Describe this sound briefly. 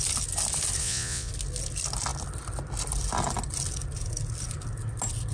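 Costume jewellery being handled and sorted by hand: small clicks and clinks of beads and metal pieces.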